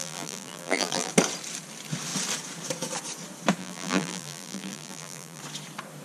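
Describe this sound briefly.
Hands unpacking a boxed unicycle: irregular knocks, clinks and rustling of packaging and parts being handled, over a steady low hum.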